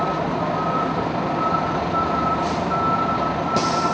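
FDNY fire engine backing up: its reversing alarm beeping steadily over the running engine. A short hiss of air near the end.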